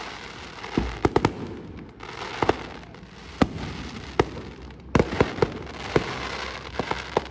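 Fireworks going off in an aerial display: sharp bangs and pops at irregular intervals, several in quick clusters, over a continuous background of noise.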